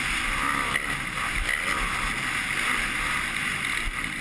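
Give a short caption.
250-class motocross bike engine at race pace, revving up and down repeatedly as the rider works the throttle and shifts gears, heard close up from the rider's own bike.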